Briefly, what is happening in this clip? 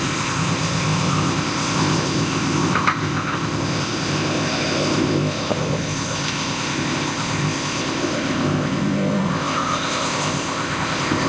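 Caterpillar 330F tracked excavator's diesel engine running steadily.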